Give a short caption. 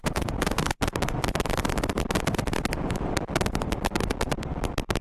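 Motorcycle riding.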